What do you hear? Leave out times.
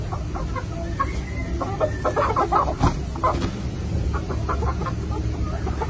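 Gamefowl chickens clucking.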